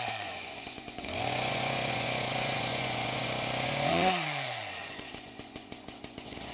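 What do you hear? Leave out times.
Chainsaw engine idling and revving again and again.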